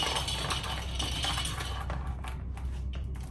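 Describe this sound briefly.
Steel chain of a manual chain hoist rattling and clinking as it is hauled hand over hand, in several spells with short pauses between them.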